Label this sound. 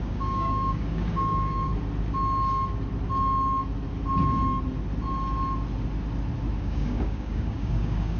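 garbage truck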